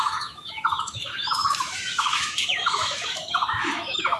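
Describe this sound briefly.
A group of house crows calling over and over, harsh short calls in quick succession, mixed with higher chirping and trilling from other birds.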